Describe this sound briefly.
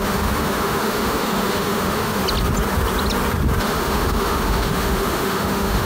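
Honey bees buzzing around an open hive as its frames are lifted out, a steady hum.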